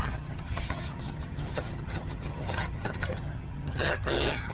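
A hand rummaging in and handling an empty cardboard box, giving scrapes, rustles and light knocks, over a steady low hum. A short mumble comes about four seconds in.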